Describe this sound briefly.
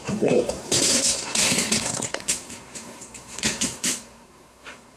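Puppy whining and barking in play at a wire ferret cage.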